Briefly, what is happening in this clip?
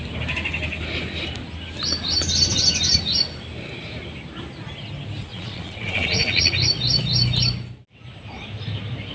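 Birds calling in the background.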